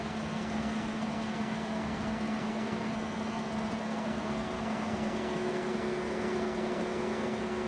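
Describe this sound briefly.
Hercules diesel engine of a 125 kW Magnetek generator set, just started.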